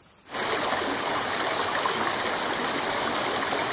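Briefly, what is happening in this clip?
Nature ambience that changes in several stretches.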